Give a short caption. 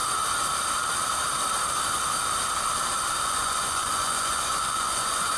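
Gas hob burner hissing steadily under a carbon steel frying pan as the oil heats.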